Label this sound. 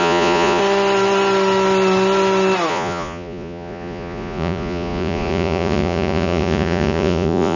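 chainsaw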